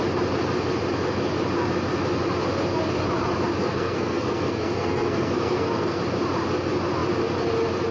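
Diesel-electric locomotive No. 4134 idling while standing at the platform: a steady engine rumble with a low hum that does not change in level.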